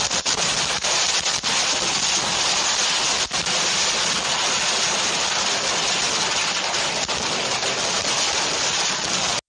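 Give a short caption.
Fireworks going off all at once in a dense, continuous barrage that sounds like a steady rush of noise.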